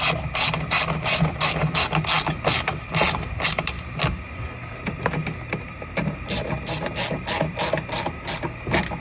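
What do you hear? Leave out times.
Hand ratchet wrench clicking in quick runs of strokes as fasteners are run down, with short pauses between the runs.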